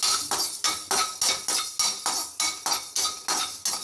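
A utensil stirring and scraping fenugreek seeds around a dry non-stick kadai: quick, even strokes at about three a second, with the seeds rattling on the pan. The seeds are being dry-roasted without oil.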